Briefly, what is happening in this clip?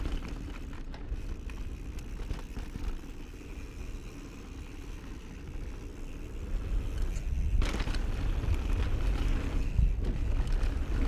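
Mountain bike ridden fast down a dirt jump trail: wind rumbling on the action camera's microphone over the noise of tyres on dirt and the bike rattling.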